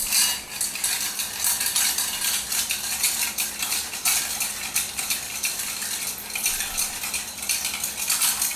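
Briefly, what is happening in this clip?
Ice clinking against a mixing glass as a bar spoon stirs a gin and dry vermouth Gibson cocktail.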